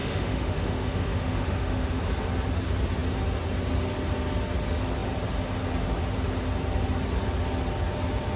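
Steady low hum and rumble of background machinery, with a light hiss and no distinct clicks or knocks.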